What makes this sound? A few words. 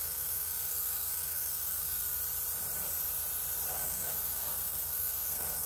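airbrush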